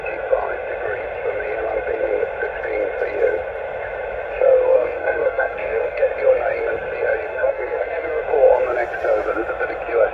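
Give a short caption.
A man's voice received over 2 m SSB from the Yaesu FT-817's speaker: thin, narrow-band, hissy speech that is hard to make out.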